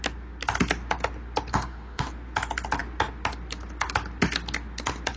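Typing on a computer keyboard: a line of text keyed in with irregular key clicks, a few per second.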